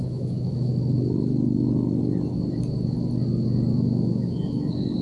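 Outdoor field ambience: an insect's steady high-pitched trill throughout, with the low hum of a distant engine coming in about a second in and holding steady.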